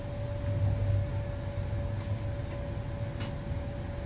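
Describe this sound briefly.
Electric train running on the line, heard from the driver's cab: a steady low rumble of wheels on rail with a steady whine from the drive, which fades for a stretch and returns.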